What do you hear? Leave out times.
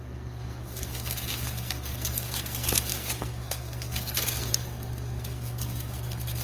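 Dry leaf litter rustling and crackling.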